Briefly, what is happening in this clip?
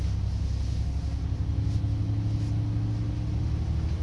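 A Volvo B9TL double-decker bus's diesel engine droning under way, heard from the upper deck, with a steady drivetrain whine over the low drone. Short rattles and knocks from the body come and go, several times.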